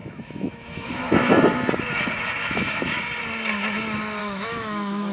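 Rally car driving past at speed on a gravel stage, its engine pulling hard, then the engine note dropping steadily in pitch as it goes away.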